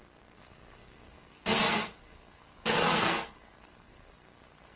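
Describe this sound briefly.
Two-stroke X30 racing kart engines buzzing faintly, heard in short bursts that cut in and out abruptly, with near silence between them.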